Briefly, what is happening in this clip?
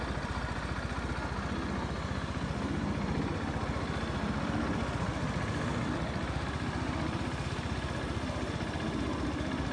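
2017 Hyosung GD250R's 250 cc parallel-twin engine idling steadily in neutral.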